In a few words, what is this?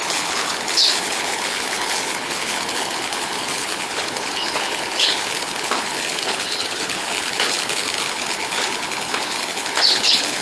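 bird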